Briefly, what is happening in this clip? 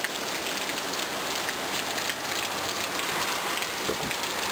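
Heavy downpour of rain, a steady dense hiss with many close, fine drop ticks.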